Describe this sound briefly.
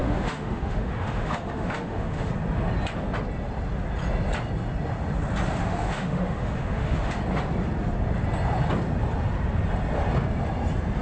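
A freight train of Indian Railways BCNA covered wagons rolling past: a steady rumble of wheels on the rails, broken by frequent irregular clicks and clanks.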